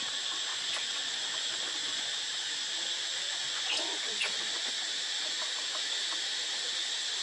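Steady high-pitched insect drone, with two short sharp squeaks about half a second apart roughly four seconds in.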